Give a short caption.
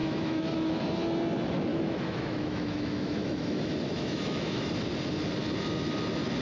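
BMW S1000RR inline-four engine running at high, fairly steady revs under constant wind rush, its pitch rising and easing a little with the throttle.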